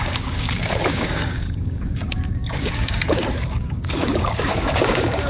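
Water splashing and sloshing beside a kayak as a hooked redfish thrashes near the surface during the fight, over a steady low rumble.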